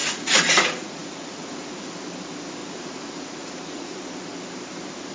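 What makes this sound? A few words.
metal parts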